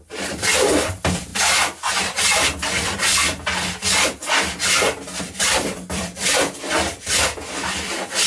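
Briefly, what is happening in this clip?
Hand plane cutting a bevel along the edge of a wooden garboard plank.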